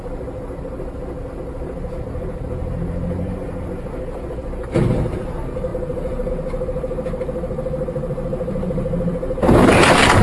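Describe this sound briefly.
Dashcam audio of a car on the road: steady road and engine noise with a thin steady hum.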